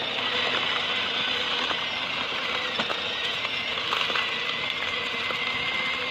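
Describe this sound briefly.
Battery-powered ride-on toy walking tractor driving along, giving a steady high whine that creeps slightly up in pitch over a continuous engine-like chugging.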